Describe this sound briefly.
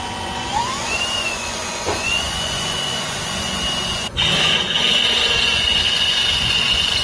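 Cordless drill boring into a steel pipe in several runs, its motor whine rising and dipping in pitch as the trigger and load change.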